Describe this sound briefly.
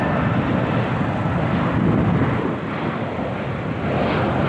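Jet airliner engines.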